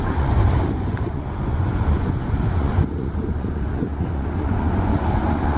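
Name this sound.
jet engine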